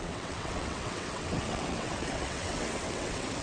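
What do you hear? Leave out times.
Wind buffeting the microphone over open water, with waves washing and splashing.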